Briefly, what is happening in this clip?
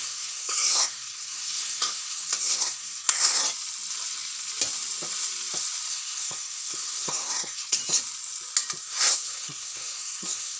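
Diced carrots and peas frying in oil in a metal wok, a steady sizzle, while a metal spoon stirs them, scraping and knocking against the wok at irregular moments.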